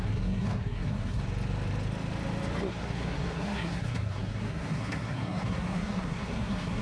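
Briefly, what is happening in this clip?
A mototaxi's motorcycle engine running under way, heard from inside the passenger cab along with road and wind noise. Its pitch falls and rises again a few times as the driver changes speed.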